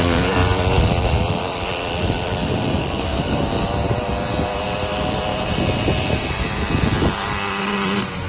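Small two-stroke motorized-bicycle engines racing, one passing close at the start, its pitch falling as it moves away, with others running further off and one drawing near again at the end.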